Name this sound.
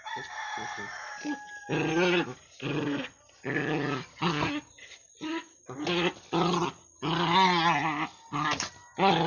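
dog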